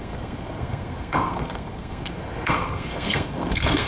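Cardstock and a scoring tool being handled on a plastic scoring board: two light taps about a second and a half apart, then soft rustling as the card is slid across the board near the end.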